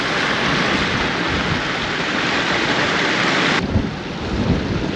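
Small waterfall splashing over rock steps in a moorland beck, a steady rush of water. About three and a half seconds in it cuts off abruptly to wind gusting on the microphone over a quieter flow of water.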